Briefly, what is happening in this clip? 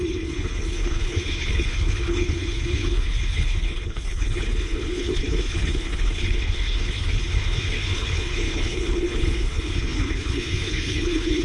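Zipline trolley pulleys rolling along the steel cable, a steady hum that wavers and swells in pitch, under heavy wind rumble on the microphone from the ride's speed.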